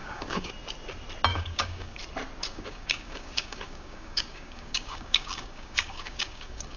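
A person chewing a mouthful of kimchi and rice: a run of small crisp clicks and crunches, about three a second.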